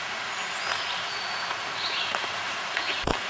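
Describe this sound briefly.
Woodland ambience.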